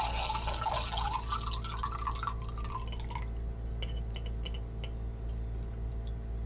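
Propolis tincture pouring from a glass jar through a mesh strainer into a glass measuring cup, a splashing trickle that thins out and stops about three seconds in. After it come scattered light clicks of the glass jar against the strainer.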